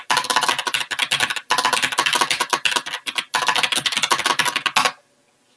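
Fast typing on a computer keyboard: a dense run of key clicks with two brief pauses, stopping about five seconds in.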